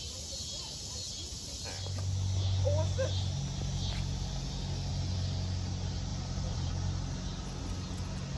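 Evening crickets and insects chirping in a steady, even chorus. About one and a half seconds in, a steady low hum comes in and stays, louder than the insects.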